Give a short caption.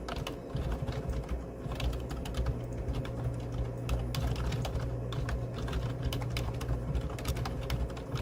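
Typing on a computer keyboard.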